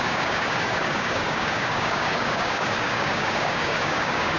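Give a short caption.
Steady rain falling during a thunderstorm, an even hiss that holds level throughout.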